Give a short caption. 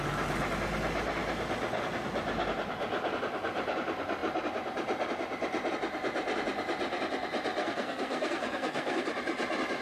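Train hauled by the steam locomotive Flying Scotsman running along the line.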